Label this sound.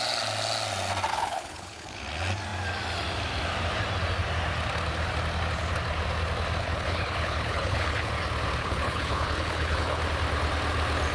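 tractor engine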